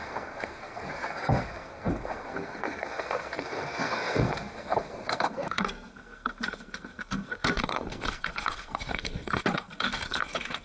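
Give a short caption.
Steady rush of wind and sea water around a small fishing boat under way.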